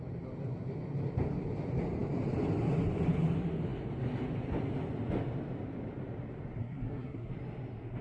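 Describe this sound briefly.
Electric trolley-pole tram passing on rails.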